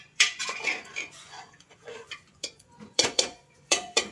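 Water poured from a steel bowl into a steel pot of dal, with splashing early on and several sharp clinks of the bowl against the pot, the loudest cluster near the end.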